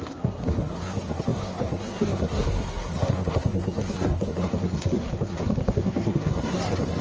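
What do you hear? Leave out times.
Wind buffeting an action camera's microphone, over water sloshing and splashing around a two-person surfski as it is paddled through choppy sea.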